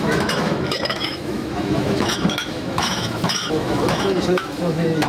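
Soup bowls clinking as they are lifted off stacks and set down on a steel counter: a run of sharp, ringing clinks, about half a dozen, over background voices.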